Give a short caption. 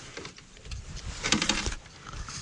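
A cast with a baitcasting rod and reel from a plastic kayak.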